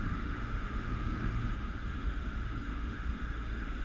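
Motorboat under way at speed: steady engine hum with water rushing and splashing along the hull, and wind buffeting the microphone.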